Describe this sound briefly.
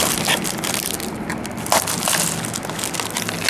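Wrapper of a 2009-10 SP Signature basketball card pack crinkling and tearing as it is opened by hand, with irregular sharp crackles and snaps throughout.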